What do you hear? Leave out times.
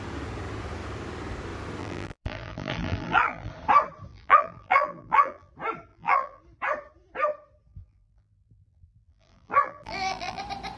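Golden retriever barking.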